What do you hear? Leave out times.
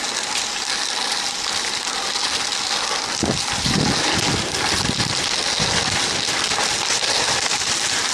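Steady crackling hiss of bicycle tyres rolling over a gravel trail.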